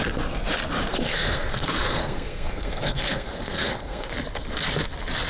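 Bison eating corn from a feed trough: irregular crunching and chewing, with kernels rustling as their muzzles push through the grain.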